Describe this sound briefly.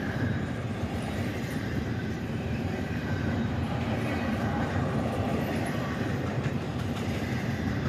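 Double-stack container cars of a freight train rolling past close by: a steady rumble with the clickety-clack of wheels over rail joints, and faint, wavering wheel squeals that come and go.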